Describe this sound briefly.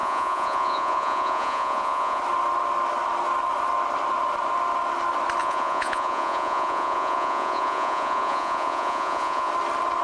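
Cabin noise of a 500 Series shinkansen running at high speed.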